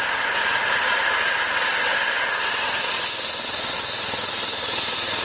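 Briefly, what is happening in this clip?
EC135-type air ambulance helicopter running on the ground with its rotor turning and a high turbine whine that rises slowly in pitch.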